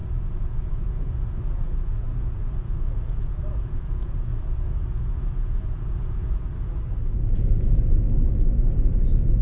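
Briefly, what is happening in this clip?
Steady low rumble of a large ferry's engines and hull under way, with a faint hum.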